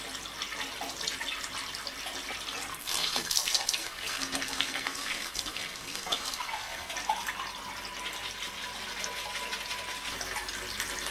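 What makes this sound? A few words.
water tap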